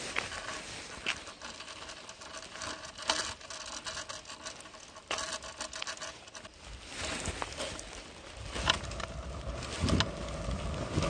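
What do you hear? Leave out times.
Aluminium kick scooter's wheels rolling over asphalt, with light clicks and rattles over the rough surface.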